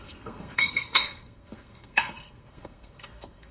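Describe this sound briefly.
Ceramic dishes and cutlery clinking and clattering as plates and bowls are handled and stacked.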